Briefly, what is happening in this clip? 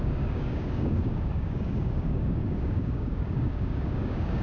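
Steady wind noise rumbling on the microphone of a camera riding on a moving scooter, over road and traffic noise from passing motorbikes and cars.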